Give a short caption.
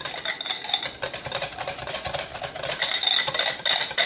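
Wire balloon whisk beating cheesecake batter in a glass mixing bowl, its wires clicking rapidly against the glass.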